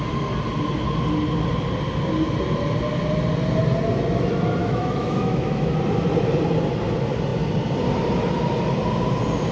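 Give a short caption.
Taiwan Railway EMU3000 electric multiple unit pulling out of the station and gathering speed. Its traction motors whine, rising steadily in pitch as it accelerates, over a continuous rumble of wheels on rail in an echoing underground station.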